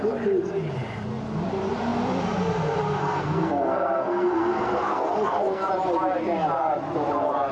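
Autocross race car engines revving hard, the pitch repeatedly rising and falling as the drivers accelerate and lift off around the track.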